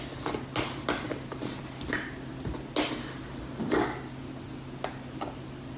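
Spoon scooping corn starch, tapping and clicking lightly against its container several times, with two louder knocks about two and a half and three and a half seconds in.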